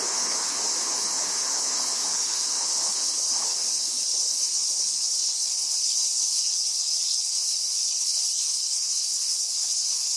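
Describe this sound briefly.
A Tokyo Metro 6000 series electric train running past on the rails below.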